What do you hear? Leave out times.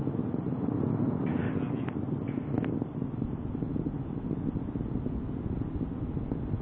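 Steady low rumble with faint crackles, slowly fading: the distant roar of Space Shuttle Atlantis climbing on its three main engines and twin solid rocket boosters.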